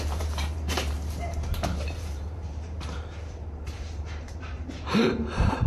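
A man sniffing sharply once, about five seconds in, followed by a couple of low thumps, over a steady low hum with faint scattered rustles and clicks.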